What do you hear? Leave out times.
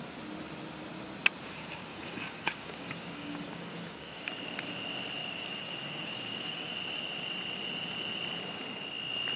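Evening insect chorus: crickets chirping in a steady, high, pulsing rhythm over a continuous high buzz of other insects.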